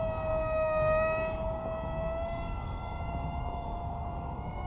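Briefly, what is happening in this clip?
RC F-22 plane's electric motor and Gemfan Hurricane 3018 two-blade propeller whining in flight, the pitch wavering gently up and down.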